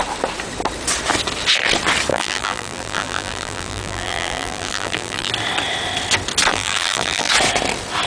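Close handling noise: paper pages rustling and being handled, with scattered clicks and knocks against the microphone.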